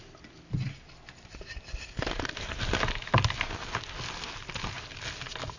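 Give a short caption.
Water-soaked blocks of reformed gym chalk crushed and crumbled by hand over a tub of water: a crackly, sizzling crunch in bursts, with lulls between handfuls and a few soft thuds as lumps drop.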